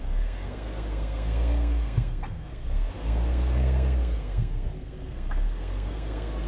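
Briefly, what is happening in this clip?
Jeep Wrangler JL driving a rough off-road trail: engine running over a low rumble with uneven thumps.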